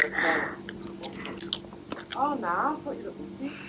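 A girl sucking and licking an ice lolly: soft wet mouth clicks and slurps, with a short murmur of her voice a little past halfway.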